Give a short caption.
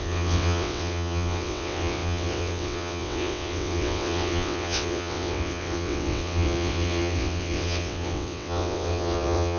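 Wind rumbling on the microphone of a camera carried on a moving bicycle, under a single steady hum, with scattered light clicks and rattles.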